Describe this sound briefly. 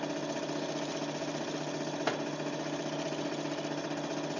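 Super 8 film projector running steadily, its motor and film transport making an even mechanical whir and clatter.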